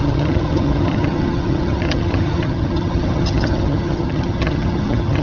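Car cabin noise while driving slowly: a steady low rumble of engine and tyres with a faint steady hum, and scattered light ticks.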